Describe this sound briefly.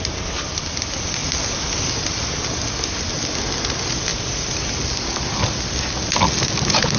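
Campfire of dry twig kindling catching alight, lit with a methylated-spirits-soaked dressing.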